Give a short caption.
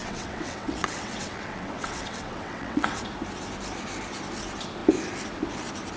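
Marker pen writing on a whiteboard: faint scratchy strokes with small taps as the letters are formed.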